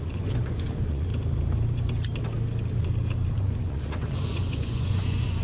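Outboard motor running steadily at trolling speed, a low even drone, with a few sharp clicks over it. A steady hiss joins about four seconds in.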